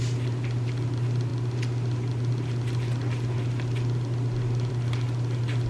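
A steady low hum with faint rustles and a few small clicks, as the camera is handled and set in place.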